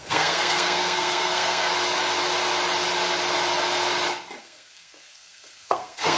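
Hand-held immersion blender running, puréeing squash blossoms with oil, cheese and pasta water into a sauce. It runs steadily for about four seconds, stops for over a second, then starts again after a click near the end.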